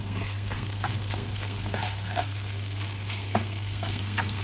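Rice sizzling as it is stir-fried in a frying pan, with a wooden spatula scraping and clicking against the pan now and then. A steady low hum runs underneath.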